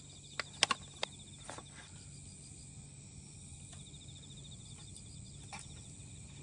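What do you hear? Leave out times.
Night insects, crickets, chirping steadily and faintly.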